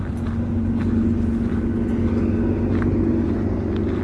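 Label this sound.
vehicle engine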